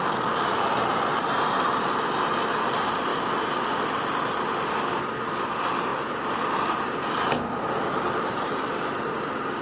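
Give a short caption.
Steady hiss of a brazing torch flame heating a copper refrigerant line joint.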